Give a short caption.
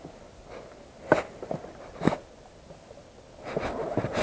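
Dry reed stems rustling and scraping against a small boat as it is pushed through a reed bed.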